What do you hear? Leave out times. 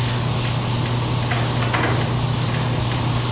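Whiteboard eraser wiping marker off a whiteboard in long strokes over a steady low hum.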